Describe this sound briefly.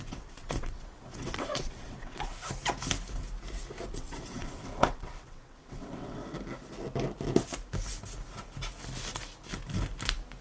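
A sheet of paper being folded and creased by hand into a paper airplane: irregular rustling and crinkling of paper with short crackles, on and off.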